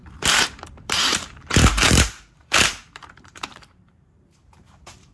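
Power tool running in four short bursts, the third the longest and loudest, as bolts are driven into a Honda Civic manual transmission case. A few faint clicks follow.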